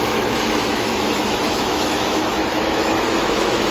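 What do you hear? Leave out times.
Pack of NASCAR race trucks' V8 engines droning together as the field circulates in a tight two-wide formation.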